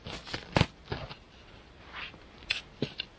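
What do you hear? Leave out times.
Small dry sticks being handled and snapped by hand: scattered sharp snaps and clicks.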